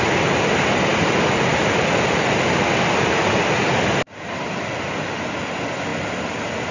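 Waterfall cascading over rock ledges into a pool: a steady rush of falling water. About three and a half seconds in it breaks off for an instant, then runs on quieter.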